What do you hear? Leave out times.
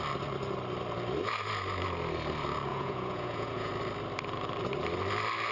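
Modified Yamaha Banshee twin-cylinder two-stroke quad engine heard from on board while riding, with a loud steady rush underneath.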